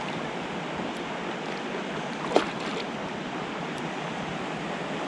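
Steady rush of flowing water, with a few faint clicks and one sharper click about two and a half seconds in.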